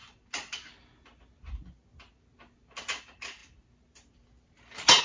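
Small metal parts and screws of a folding garment rack clicking and knocking against the metal frame as they are handled and fitted, with a louder metallic clank about four and a half seconds in that rings briefly.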